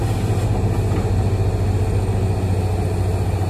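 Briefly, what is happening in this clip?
Komatsu PC800SE mining excavator's diesel engine running steadily under load with its hydraulics, as the machine digs into broken rock and coal.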